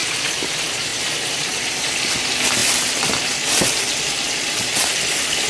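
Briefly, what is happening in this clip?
Hot oil frying with a steady sizzle in a large pot.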